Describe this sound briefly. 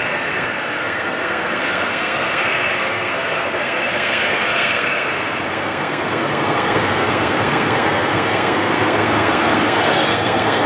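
Boeing 767-300ER's jet engines running at taxi power: a steady rush with a faint high whine.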